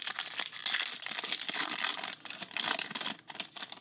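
Plastic foil wrapper of a baseball card pack crinkling and tearing as it is ripped open by hand. The dense crackling thins out near the end and stops abruptly.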